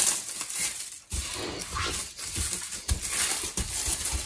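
Cling film crinkling and rustling as hands wrap and squeeze gingerbread dough into a log, with a run of dull thumps on the worktop from about a second in.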